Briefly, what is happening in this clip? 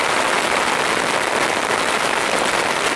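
Heavy rain falling steadily, a dense, even hiss of drops on the ground and nearby surfaces.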